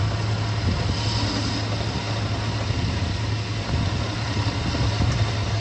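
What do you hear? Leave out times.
Metal lathe running steadily with a low hum while its tool bit turns a steel CV axle shaft.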